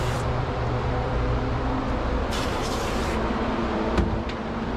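Dog grooming dryer running steadily, a loud motor hum with rushing air. A short burst of higher hiss comes about two and a half seconds in, and there is a single click near the end.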